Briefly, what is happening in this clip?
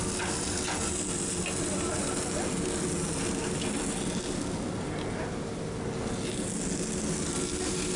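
Venison steaks sizzling on beef tallow in a cast-iron pan over a wood fire, the high-heat first sear. The sizzle swells and eases a few times over a steady low hum.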